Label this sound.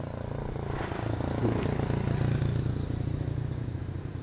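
engine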